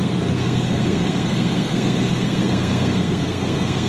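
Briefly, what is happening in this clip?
Engine and propeller noise of a small high-wing propeller plane at takeoff power, heard inside the cabin.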